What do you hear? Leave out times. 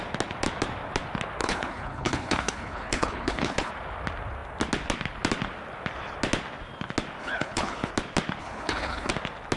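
Fireworks exploding in the air.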